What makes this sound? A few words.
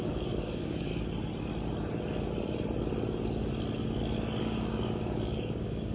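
boat engine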